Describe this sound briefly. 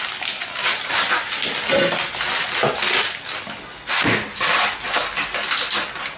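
Plastic wrapping crinkling and rustling as it is pulled off a kids' scooter's deck and handlebar, with a few sharp knocks as the parts are handled.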